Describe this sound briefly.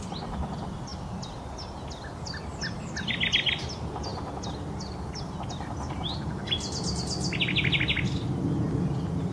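Common nightingale singing: varied phrases of rapid repeated notes and trills.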